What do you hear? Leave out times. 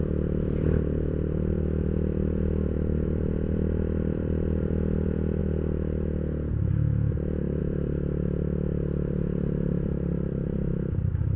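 Yamaha Vixion single-cylinder four-stroke motorcycle engine running under way as the bike is ridden. The note is steady.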